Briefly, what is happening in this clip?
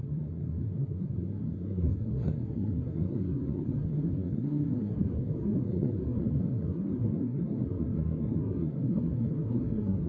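Car engine and road rumble heard from inside the cabin while driving.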